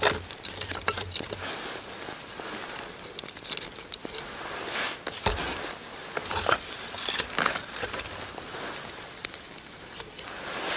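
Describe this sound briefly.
Small kindling fire crackling as the flame catches, with frequent sharp clicks and knocks of thin split wooden sticks being laid against each other over it, and short swells of rustling.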